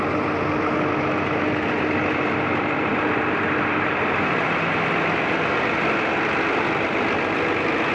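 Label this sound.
combine harvester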